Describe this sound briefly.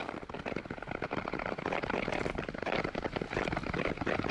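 Nordic touring skates gliding over natural lake ice, the long blades hissing and crackling on the ice surface without a break.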